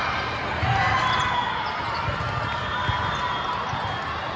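Indoor volleyball being played on a gym court: the ball being struck and bouncing amid the continuous noise of the match.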